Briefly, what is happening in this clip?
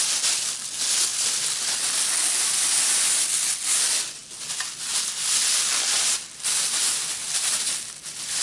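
Plastic bags crinkling and rustling loudly close by as they are handled and unwrapped, in an almost continuous run broken by a few short pauses.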